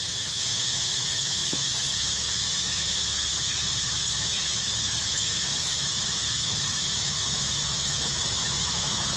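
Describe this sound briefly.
Steady high-pitched hiss-like drone with a low hum underneath, unchanging throughout.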